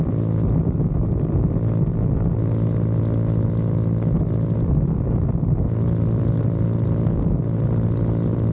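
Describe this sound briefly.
Motor scooter's engine heard close up through its aftermarket exhaust. It drones steadily at cruising speed.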